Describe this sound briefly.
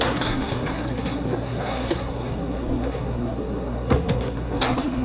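A metal baking sheet of hazelnuts set onto an oven rack and the oven door shut.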